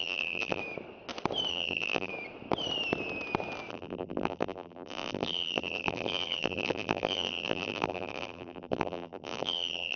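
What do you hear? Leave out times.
New Year's fireworks going off in a dense run of bangs and crackles.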